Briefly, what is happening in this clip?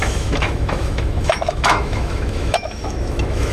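A diesel engine running steadily under a series of sharp metallic clanks and clinks from recovery hooks and rigging being handled.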